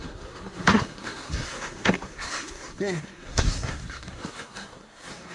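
An ice chisel (spud bar) being jabbed down into ice, giving sharp chopping strikes about a second apart.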